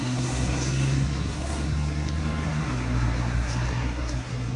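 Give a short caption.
Street traffic.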